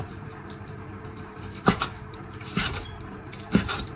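Kitchen knife slicing boiled chicken breast into strips on a cutting board: four sharp knocks of the blade reaching the board, spaced about a second apart.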